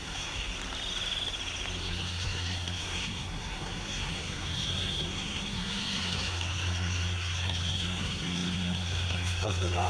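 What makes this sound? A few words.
insects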